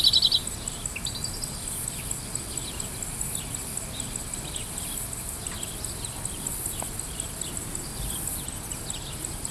Mesa Vouni, Andros, Greece - Messa Vouni hillside
Just above the mountain village of Messa Vouni in the hot and still midday sun.